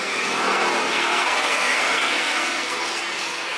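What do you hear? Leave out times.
A vehicle passing by.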